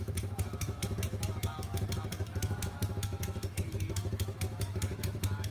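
Motorcycle engine idling loudly close by, a fast even pulse over a steady low hum, with faint voices behind it.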